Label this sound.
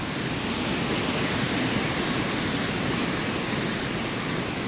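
ambient noise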